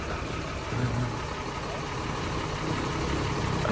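Mercedes-Benz 1417 truck's diesel engine running steadily at low revs while the truck is manoeuvred. A man gives a short call near the end.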